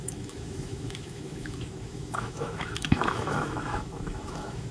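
Raccoons eating from bowls of dog food and oatmeal: faint chewing and crunching, with scattered small clicks, busiest in the middle and one sharp click about three seconds in.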